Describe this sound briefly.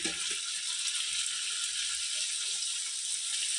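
Luchi deep-frying in hot oil in a metal pan.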